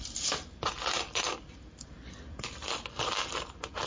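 Costume jewelry clinking and jingling as it is handled and sorted by hand: metal pendants, rings and chain tapping against each other in a string of light, irregular clinks.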